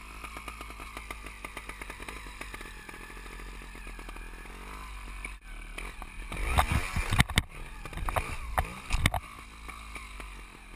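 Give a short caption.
Dirt bike engine revving up and down over and over as the rider opens and closes the throttle, heard from a helmet-mounted camera.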